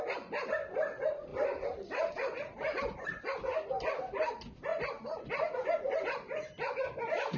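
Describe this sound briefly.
Several kennelled dogs barking and yipping without pause, the barks overlapping one another.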